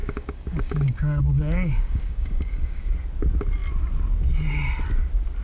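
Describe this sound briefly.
Climbing gear handled on the rock: scattered metallic clicks and clinks of carabiners and a cam as protection is placed in a crack and clipped, over a steady low rumble.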